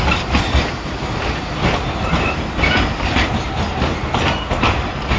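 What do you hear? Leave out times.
Narrow-gauge steam locomotive pulling away from a standstill. First comes a steady hiss of steam.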